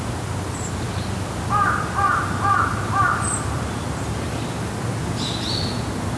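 A crow cawing four times in quick succession, about half a second apart, over a quiet steady background with a few faint high bird chirps.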